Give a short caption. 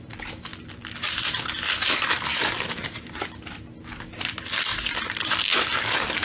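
Foil wrappers of Panini Prizm baseball card packs being torn open and crinkled, in repeated bursts of ripping with short pauses between.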